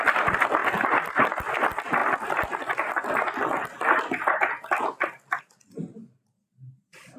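A roomful of people applauding, dying away about five and a half seconds in.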